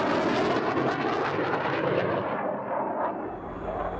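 Aircraft engine noise: a steady, loud rushing sound whose highest part dies away over the second half.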